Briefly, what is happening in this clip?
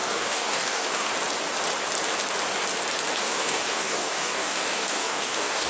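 Steady spring rain falling, an even hiss of rain with single drops ticking faintly now and then.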